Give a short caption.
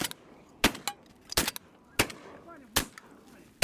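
Goose calls blown by the hunters.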